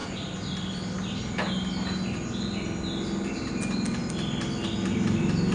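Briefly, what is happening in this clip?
Small birds chirping in many short, quick notes, over a steady low hum.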